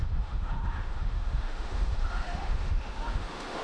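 Wind buffeting the microphone with a loud, gusting low rumble, with faint distant shouts from footballers and spectators on the pitch.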